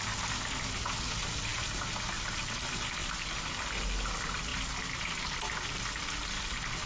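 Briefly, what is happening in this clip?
Breaded chicken drumsticks deep-frying in a pot of oil, the oil bubbling and sizzling steadily. The oil is held at a lower frying heat of about 300 °F so the pieces can fry longer without burning.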